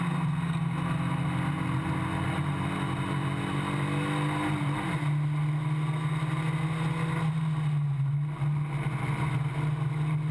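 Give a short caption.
Formula Basic single-seater racing car's engine at racing revs, heard onboard.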